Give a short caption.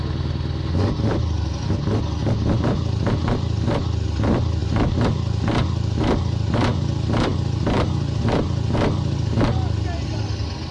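Scania R500 truck's V8 diesel being revved hard through its side exhaust pipe, the engine note swelling and falling.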